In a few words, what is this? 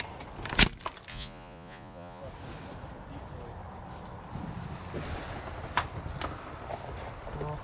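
shotgun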